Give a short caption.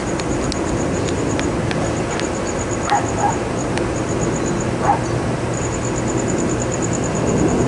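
A few short animal calls.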